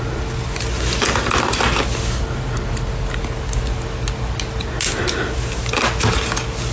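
Small plastic clicks and rattles as rechargeable AA batteries, a charging cable's plug and clear plastic battery cases are handled. There is a cluster of clicks about a second in, then a few sharp single clicks around five and six seconds in, over a faint steady hum.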